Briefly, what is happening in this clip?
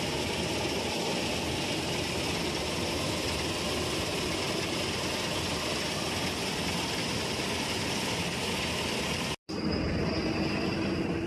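A four-wheel-drive combine harvester running steadily while harvesting rice paddy: its engine and threshing machinery make a continuous loud drone.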